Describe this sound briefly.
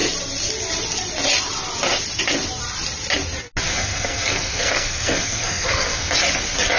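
Chopped onions sizzling as they fry in hot oil in a pot, with a steel spoon scraping and knocking against the pot as it stirs them.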